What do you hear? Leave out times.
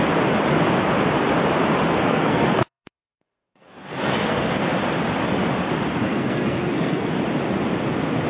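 Steady rushing water, an even loud rush with no distinct splashes.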